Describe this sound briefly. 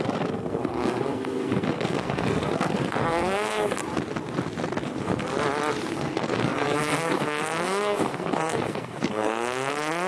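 Ford Mustang EcoBoost's engine revving hard, its pitch climbing and dropping again and again as it is driven in a drift.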